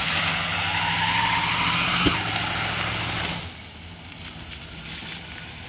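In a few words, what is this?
car burnout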